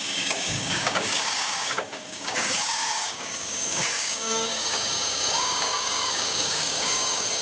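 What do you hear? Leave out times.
Porta Solutions PORTACENTER three-spindle CNC machining centre cutting brass valve bodies: a steady high spindle whine over a hiss of coolant spray. The whine rises and falls in pitch now and then, and the run is broken a few times by short dips and knocks.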